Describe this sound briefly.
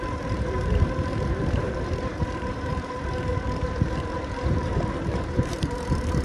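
Wind and tyre noise from a road bicycle riding on a paved road: an even low rumble, with a faint steady whine over it.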